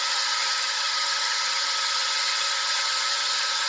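Ninja Professional personal blender running at full speed, blending a beet smoothie in its cup: a loud steady motor noise with a steady high whine.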